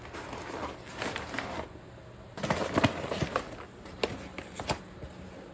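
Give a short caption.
Kitchen handling sounds: clinks, knocks and rustling of pots and utensils.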